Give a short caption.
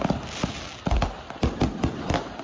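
Consumer fireworks going off in quick succession: irregular bangs, pops and crackles from aerial shells, rockets and firecrackers, with a few faint short high whistles later on.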